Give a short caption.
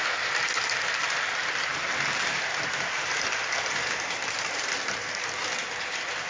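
H0-scale model of the ÖBB City Airport Train running on the layout's track.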